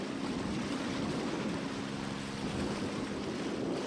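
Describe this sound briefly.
Wind buffeting the microphone over the steady wash of sea water.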